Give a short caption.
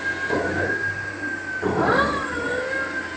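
Bauer rotary piling rig running, with a steady high-pitched whine over a low hum.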